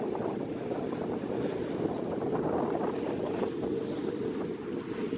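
Steady wind buffeting the microphone over choppy sea water, a constant rough rumble.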